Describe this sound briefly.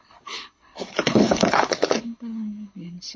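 Rustling and knocking as an iPhone 13 Pro box is opened and the phone taken out, in two loud bursts.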